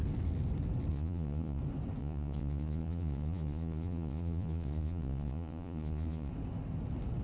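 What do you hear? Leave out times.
Steady low road and engine rumble heard inside a moving car's cabin, its winter tyres running on an icy, snow-covered highway.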